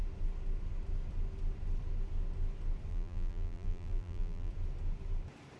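Ship's engine room noise from a MaK medium-speed marine diesel main engine running at idle: a loud, pulsing low rumble with a steady hum over it. About five seconds in it drops abruptly to a much quieter hum.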